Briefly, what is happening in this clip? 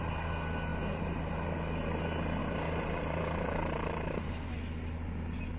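Helicopter running on the ground with its rotors turning.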